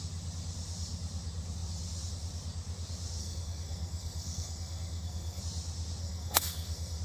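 A golf driver striking a ball off the tee: one sharp crack about six and a half seconds in. Under it runs a steady low engine idle.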